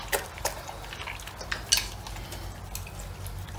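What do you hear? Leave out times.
Rottweiler-mix dog eating wet food chunks from a clay bowl: chewing and licking, with frequent small clicks of teeth and food against the bowl.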